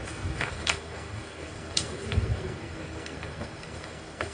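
A sheet of paper rustling and being creased by hand as it is folded on a wooden tabletop, with a few short crisp crinkles, the sharpest about two seconds in.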